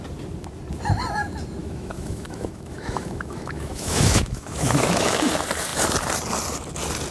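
A man coughing and gasping hard into a napkin from the burn of very spicy food. The loud, rasping bursts start about four seconds in.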